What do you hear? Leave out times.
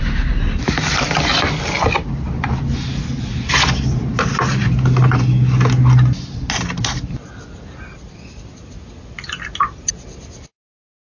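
Birds chirping over outdoor background noise.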